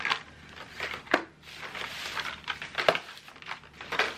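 Plastic bag and bubble wrap rustling and crinkling as blister-packed Hot Wheels cars are unwrapped, with a few sharp clicks of the plastic packs being handled and set down on the table.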